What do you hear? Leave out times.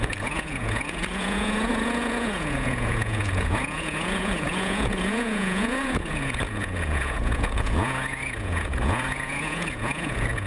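Small two-stroke gas engine of a 1/5-scale RC buggy, heard from on board, revving up and dropping off again and again as the throttle is worked, with short knocks from the chassis.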